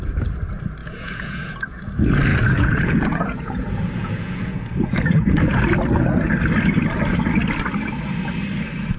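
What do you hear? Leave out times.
Scuba breathing through a regulator, heard underwater.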